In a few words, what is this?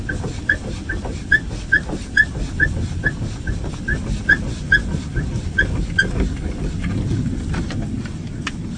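car jack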